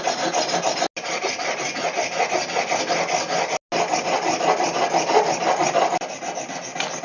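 Steel plane iron in a honing guide scraped back and forth on dry sandpaper stuck to a glass plate: a steady rasping, stroke after stroke, as the 25-degree primary bevel is ground in. The rasping breaks off twice for an instant and stops shortly before the end.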